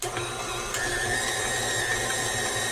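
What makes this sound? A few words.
stand mixer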